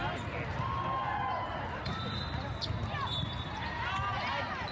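Busy indoor volleyball hall: voices and calls from players and spectators over a steady low rumble from the many courts, with one sharp ball hit about three seconds in.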